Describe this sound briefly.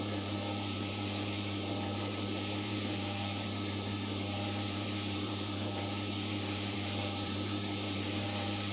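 Quick clicks and rattles.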